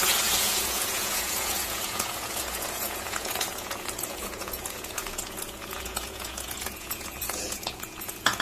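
Beaten eggs sizzling and crackling in hot oil in a kadai, loudest at first and slowly dying down as the omelette sets. A few light knocks near the end.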